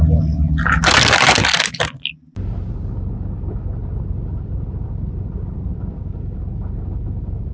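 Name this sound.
car interior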